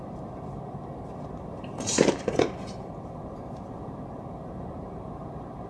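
A brief clatter of a few sharp knocks and rattles about two seconds in, over steady low room noise.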